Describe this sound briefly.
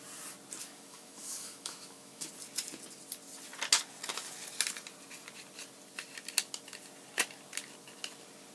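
Origami paper being handled and folded by hand: irregular crinkles, taps and crease clicks, busier at times, over a faint steady hum.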